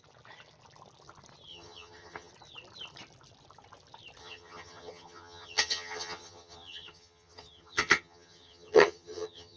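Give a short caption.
Small birds chirping in short falling notes throughout.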